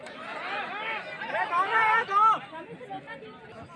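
Many high voices shouting at once, over a steady background of crowd chatter; the shouting is loudest between about half a second and two and a half seconds in, then falls back to the murmur.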